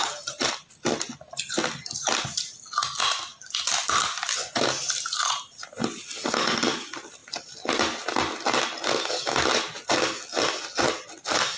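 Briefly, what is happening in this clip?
Hard clear ice being bitten and chewed, a fast, irregular run of sharp cracks and crunches between the teeth.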